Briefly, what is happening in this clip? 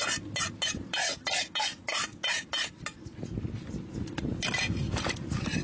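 Metal spatula scraping and knocking against a wok.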